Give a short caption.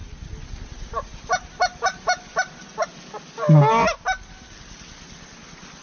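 Goose call blown to bring in birds.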